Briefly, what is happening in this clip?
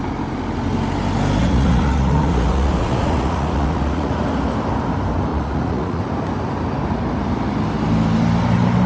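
Street traffic.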